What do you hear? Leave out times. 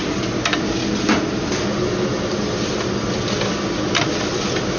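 Pizza kitchen noise: a steady machine hum, like an oven or extractor fan.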